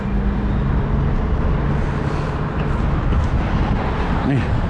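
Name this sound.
traffic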